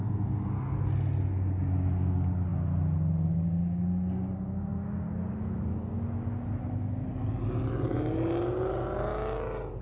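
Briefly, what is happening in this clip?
Cars revving and accelerating away one after another, their engine notes repeatedly climbing and dropping.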